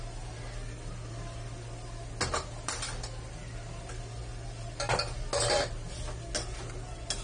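A spoon scraping and clanking against a kadhai as vegetables cooking in oil are stirred, in short irregular clusters of strokes, over a faint steady sizzle.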